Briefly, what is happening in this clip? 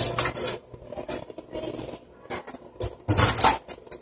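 Handling noises from tools being moved about on a workbench.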